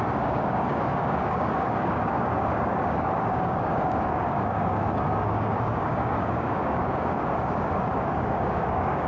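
Steady street traffic noise: a continuous even hum of cars on a wide roadway.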